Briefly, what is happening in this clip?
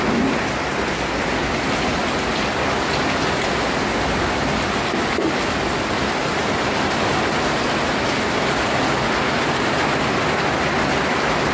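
Torrential rain pouring steadily onto a flooded dirt yard and the leaves of surrounding trees, a dense, even hiss.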